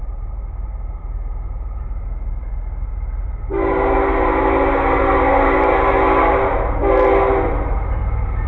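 CSX diesel freight locomotive sounding its multi-chime horn for a road crossing as it approaches, over a low engine rumble. A long blast starts about three and a half seconds in, then a short one, then after a pause a louder blast near the end as the train draws close.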